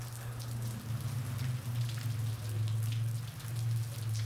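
Meltwater dripping and splattering from thawing icicles onto a wet sidewalk: many scattered small drips, with a steady low hum underneath.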